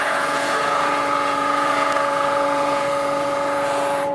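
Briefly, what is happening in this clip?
A few light knocks of wood being set down.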